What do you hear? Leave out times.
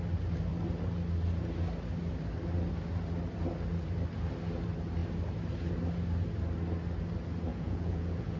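Motorboat engine running steadily at cruising speed, a low drone with a steady hum, over the churning water of the propeller wake.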